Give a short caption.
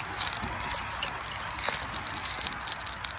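Plastic candy-bar wrapper crinkling and crackling as it is pulled open by hand, many small irregular crackles over a steady background hiss.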